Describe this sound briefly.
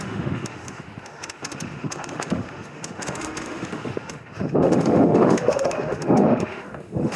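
Mountain bike riding down a loose dirt and gravel trail: knobby tyres rolling and scrabbling over the ground, with short knocks and rattles as the bike hits bumps.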